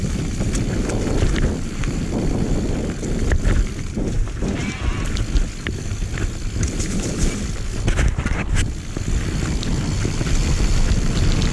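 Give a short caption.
Wind buffeting the microphone of a handlebar-mounted camera on a mountain bike descending a dirt singletrack. Tyres run over dirt and dry leaves, and short clicks and rattles come as the bike goes over bumps.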